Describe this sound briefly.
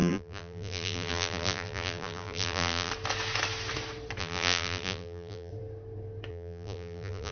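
Plastic packet of dry bulgur crinkling and rustling as it is handled, in stretches with quieter gaps, with a click and a low thump later on. A short, loud pitched sound just before the rustling begins, and a steady low hum underneath.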